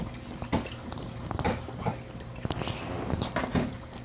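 About six irregular sharp knocks and clicks over a steady low hum from the aquarium's hang-on filter.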